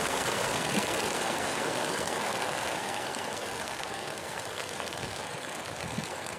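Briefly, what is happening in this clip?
Wings of a large flock of racing pigeons beating as they take off from the transporter.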